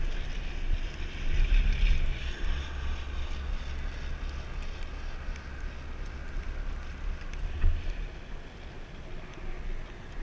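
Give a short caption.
Wind rumbling steadily on the microphone during a ride up a detachable quad chairlift, with a few faint clicks.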